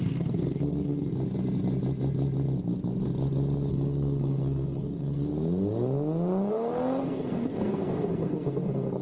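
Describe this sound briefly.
Nissan Skyline GT-R R33's twin-turbo RB26DETT straight-six starting up.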